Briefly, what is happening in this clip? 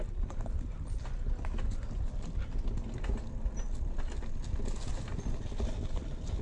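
Mountain bike riding over a bumpy dirt trail: a continuous stream of rattles and knocks from the bike and tyres over stones and dry leaves, over a low wind rumble.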